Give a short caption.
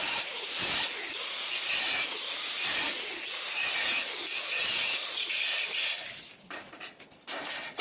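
Handheld angle grinder's cut-off disc cutting V-notches into the steel side rail of a ladder-type cable tray.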